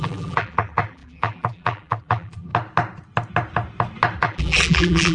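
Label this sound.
knife chopping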